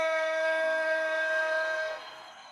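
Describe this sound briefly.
Ring announcer's voice holding one long drawn-out shout.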